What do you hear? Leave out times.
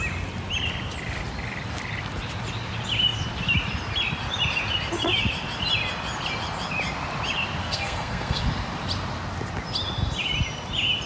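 Wild birds chirping and trilling on and off over a steady low outdoor background rumble.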